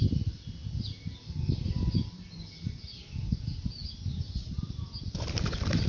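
Spotted doves' wings: low thumping at first, then a burst of wing flapping about five seconds in as the doves take off, and a couple of sharp wing claps near the end.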